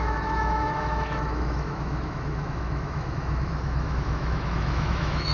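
Diesel locomotive hauling a passenger train, its engine rumbling low and steady. About five and a half seconds in it sounds its horn, a loud blast of several steady notes together.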